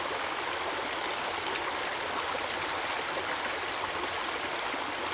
中路坑溪, 桃米里 Puli Township - Brook
Brook
Zoom H2n MS+XY
Puli Township, 投68鄉道73號, 13 July, 07:41